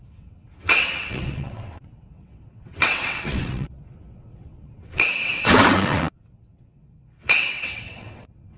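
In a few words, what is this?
baseball bat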